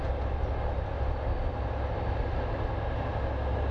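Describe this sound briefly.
2M62U twin-section diesel locomotive's two-stroke V12 diesel engines running under load as it hauls a freight train past, a deep steady drone. After the locomotive passes, the drone fades and the rolling clatter of freight wagons on the rails carries on.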